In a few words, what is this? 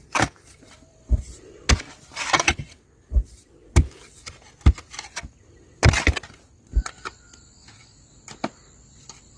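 knocking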